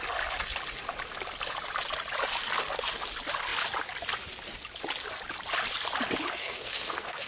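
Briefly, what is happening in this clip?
Water sloshing and splashing in a large plastic tub as a pit bull is scrubbed by hand, a steady run of irregular small splashes.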